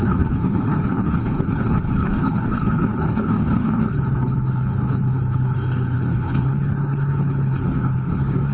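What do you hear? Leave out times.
Kawasaki KVF650 ATV's V-twin engine running while the quad is ridden along a trail, its pitch rising and falling as the throttle is opened and eased off.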